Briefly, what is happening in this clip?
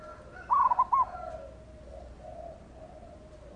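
Zebra dove (perkutut) cooing.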